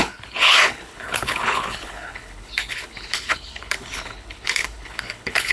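Handling noise as the plastic punch board is pushed aside across a cutting mat, with paper rustling. From about halfway in comes a run of small sharp clicks and taps as a punched paper sheet is worked onto the plastic discs of a discbound planner.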